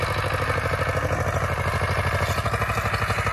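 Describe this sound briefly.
Walk-behind power tiller engine running steadily with an even, rapid pulse as it cuts furrows in the field, growing gradually fainter as the machine moves away.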